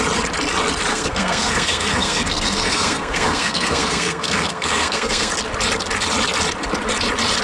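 Water gushing steadily into a concrete stock water trough through a float valve that is held fully open by hand, churning the water in the trough.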